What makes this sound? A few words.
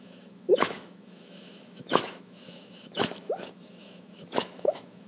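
dog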